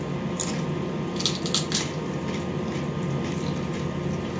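Doritos tortilla chips being bitten and chewed, with a few sharp crunches in the first two seconds and quieter chewing after.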